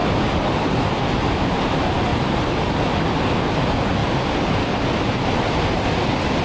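Steady, unbroken roar of the Horseshoe Falls at Niagara, its water plunging into the churning basin below.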